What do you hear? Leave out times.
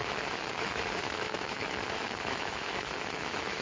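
Heavy rain falling steadily: a dense patter of individual drops over an even hiss.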